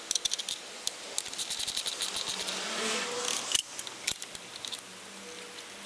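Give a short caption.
Scattered clicks, light taps and short rattles of hands working on a car engine's wiring harness connectors and hoses.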